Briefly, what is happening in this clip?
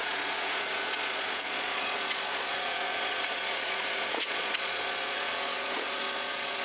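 Automatic glass bottle feeding and capping line running: a steady mechanical whine from its motors and drives, with occasional light clicks.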